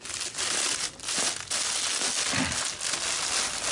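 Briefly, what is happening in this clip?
Plastic wrapping and a cardboard packing box crinkling and rustling in irregular handfuls as a boxed suit is unpacked.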